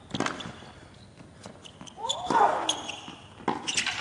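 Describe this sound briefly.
Tennis rally on a hard court.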